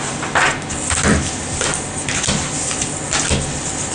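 Tarot cards being gathered up and squared into a pile on a tabletop by hand: a series of about six short taps and slides, spaced roughly half a second apart.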